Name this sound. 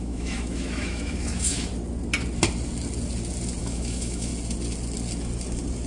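frying pan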